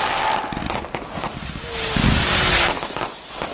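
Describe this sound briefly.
Fireworks display.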